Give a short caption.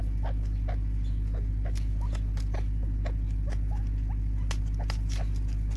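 Spurfowl pecking seed from a plastic bottle feeder: many quick, irregular ticks and taps of beaks on the plastic and the seed, over a steady low hum.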